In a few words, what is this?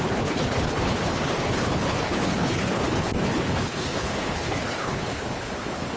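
wind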